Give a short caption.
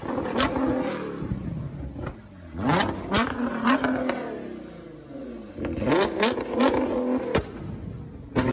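Tuned Nissan GT-R R35's twin-turbo V6 revved in repeated blips, each rising and falling in pitch, with many sharp cracking exhaust pops: unburnt fuel igniting in the exhaust and shooting flames.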